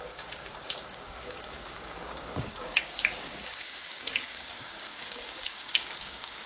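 Dumplings pan-frying in hot cooking oil: a steady low sizzle dotted with scattered sharp crackles and pops of spattering oil.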